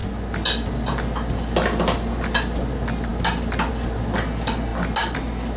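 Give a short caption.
Metal spoon clinking and scraping on a ceramic plate as food is served, in irregular clinks with a few sharper ones, over a faint steady low hum.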